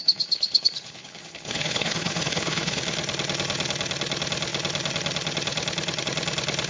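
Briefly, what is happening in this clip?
A Jensen 20R toy steam engine runs with a steady hiss of steam, driving a K.J. Miller airbrush compressor by belt.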